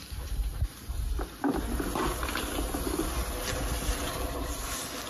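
Low rumble of a hand-held phone camera being moved about, with a few light clicks and taps in the first half.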